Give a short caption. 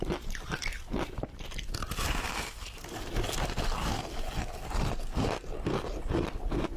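Close-miked biting and chewing of hard frozen ice chunks.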